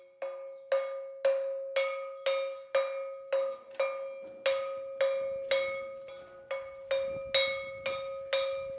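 Hanging metal-plate school bell struck over and over with a stick, about twice a second, each stroke ringing out and fading before the next; the strokes stop just before the end. It is rung as the bell that lets school out.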